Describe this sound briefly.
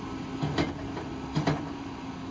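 Diesel engines of a wheel loader and a tractor running steadily with a constant hum.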